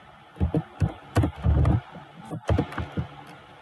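Typing on a computer keyboard: irregular clusters of key clicks that begin about half a second in.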